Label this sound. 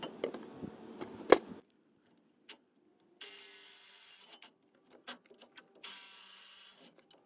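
impact driver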